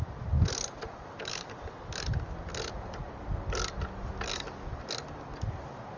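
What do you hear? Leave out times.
Ratchet wrench with a 9/16-inch socket loosening a lawnmower blade bolt counterclockwise.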